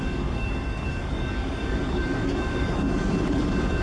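Two NYSW diesel locomotives running light around a curve, with a steady low engine rumble that swells a little about two and a half seconds in. A thin, steady high-pitched squeal of wheels on the curved track rides over it.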